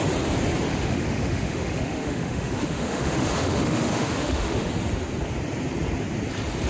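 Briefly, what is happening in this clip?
Small sea waves washing in over a rocky shoreline, the surf rising and falling in slow swells.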